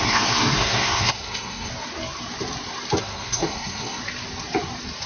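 Onion pakodas deep-frying in hot oil in a kadai: a steady sizzling hiss that drops suddenly to a softer sizzle about a second in. A few light knocks of the wooden slotted spoon against the pan.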